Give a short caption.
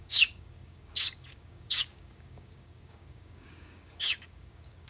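A person whistling to a pet cockatiel, trying to get it to answer.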